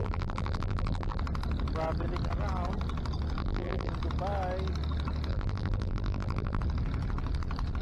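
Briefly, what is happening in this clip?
An abra water taxi's engine running steadily under way, a loud low drone mixed with rushing water and wind noise.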